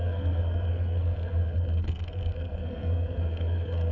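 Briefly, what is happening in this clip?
Steady wind rumble on a handlebar-mounted camera's microphone, with mountain-bike tyres rolling fast on asphalt. A few faint knocks from bumps in the road.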